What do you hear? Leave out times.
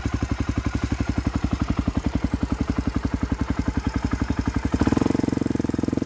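Suzuki DR250SE's single-cylinder four-stroke engine with an FMF aftermarket exhaust, idling.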